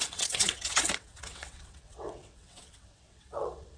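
Foil wrapper of a trading-card booster pack crinkling as the cards are pulled out, in rapid crackly bursts for about the first second, then a few softer brief rustles.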